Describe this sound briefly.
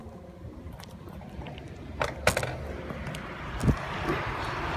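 Bicycle rolling over a paved path: a steady low rumble with scattered rattles and sharp clicks from the bike.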